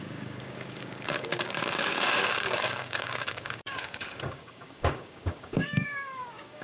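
Dry cat kibble poured into a plastic container: a loud, dense rattle lasting about two seconds. A few soft thumps follow, then a cat meows once, falling in pitch, near the end.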